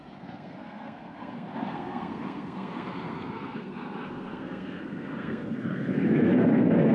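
F-16 fighter jet making a low pass, its jet engine noise building steadily and growing loud over the last second and a half as it comes closer, with a faint whine falling in pitch in the middle.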